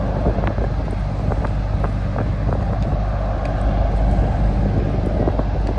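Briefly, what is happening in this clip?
Low, steady drone of a departing Blue Star car ferry's engines.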